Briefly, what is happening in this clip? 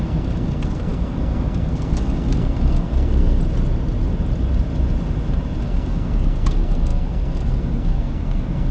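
Vehicle driving on a snow-packed road, heard from inside the cabin: a steady low engine and tyre rumble whose engine note rises and falls a few times with speed, with a few faint clicks.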